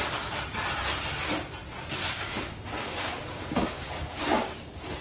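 Steady hiss of a pot cooking on the stove, with a few short clunks of cookware past the middle.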